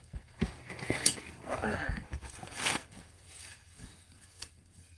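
Crumpled brown kraft packing paper rustling and crinkling as an item is pulled from a plastic tote and unwrapped, with a few short sharp knocks from handling.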